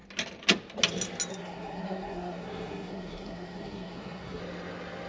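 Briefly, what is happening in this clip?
A few sharp clicks and knocks in the cab.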